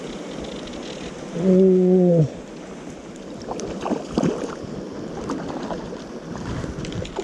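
A hooked trout splashing and thrashing at the water's surface, in several short bursts, over steady wind noise. Earlier comes one loud, low, even tone that lasts about a second and dips at its end.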